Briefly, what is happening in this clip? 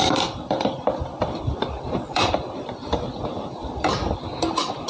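Hand screwdriver tightening screws through the metal mounting plate into the underside of a bar stool seat.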